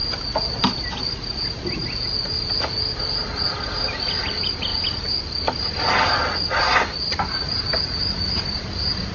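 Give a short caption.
A cricket trilling steadily on one high pitch, with scattered faint taps and scrapes.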